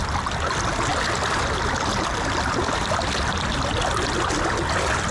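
River water rushing and splashing around a large barbel held on the line at the surface, a steady churning with a low rumble underneath.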